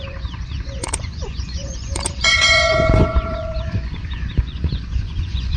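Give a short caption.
Grey francolins, a hen with chicks, clucking softly, with faint high peeps throughout.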